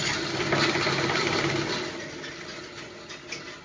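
Bandsaw running and cutting through a half-inch wooden dowel, then the motor winds down and fades over the last two seconds.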